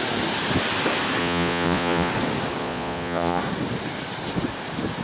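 Steady rushing hiss of wind on the microphone and bicycle tyres on wet asphalt during a ride, with a few small knocks from bumps in the road surface.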